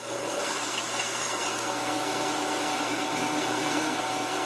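Metal lathe switching on and running steadily, a motor-and-gear whine with several fixed tones, as its chuck spins an AK rifle barrel ready to be turned down.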